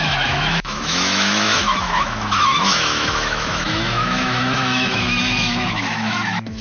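A drift car sliding with heavy wheelspin: the engine revs rise and fall over the squeal of the tyres, with a hard cut just under a second in.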